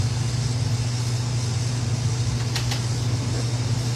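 A steady low hum of background machinery, with no speech.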